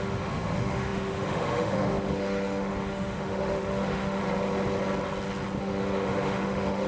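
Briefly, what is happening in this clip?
Helicopter hovering overhead: a steady drone of rotor and engine holding one pitch.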